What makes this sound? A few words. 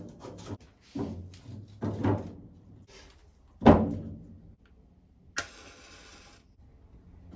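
knocks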